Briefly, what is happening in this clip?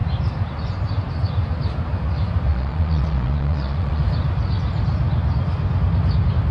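Small birds chirping in many short, high calls over a steady low rumble.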